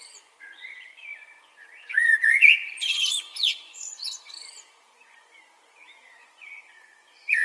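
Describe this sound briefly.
Male common (Eurasian) blackbird singing.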